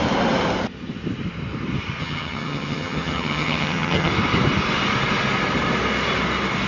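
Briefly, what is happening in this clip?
Empty container flat wagons rumbling and clattering past on the rails.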